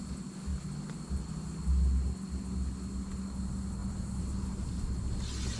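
Insects chirring steadily at a high pitch, over a constant low rumble, with a short rustle near the end.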